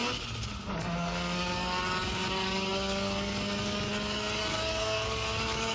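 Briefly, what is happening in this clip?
Mazda FD3S RX-7 race car's twin-rotor rotary engine heard from inside the cabin under hard acceleration, the revs climbing in long sweeps and dropping sharply at each upshift.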